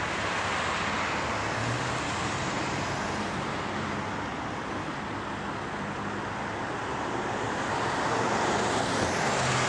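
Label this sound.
traffic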